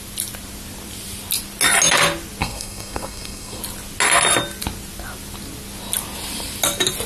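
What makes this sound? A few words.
spoon and bowl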